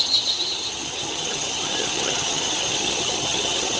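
Crickets chirping in a high pulsing trill that fades out about a second in, leaving a steady faint hiss of night-time outdoor background.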